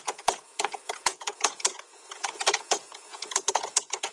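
Typing on a computer keyboard: a quick, irregular run of keystroke clicks.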